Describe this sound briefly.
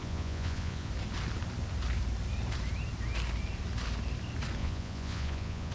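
Footsteps of a person walking along a garden path, irregular steps over a steady low rumble.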